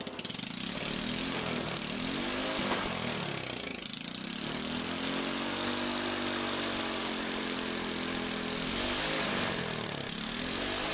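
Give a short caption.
Briggs & Stratton single-cylinder small engine running on a nitromethane fuel blend, its throttle blipped again and again.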